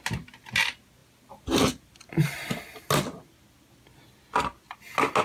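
Hard plastic parts of a Seiku-O robot toy clicking and knocking as it is handled: a run of separate sharp clicks, about eight in all, with short gaps between them.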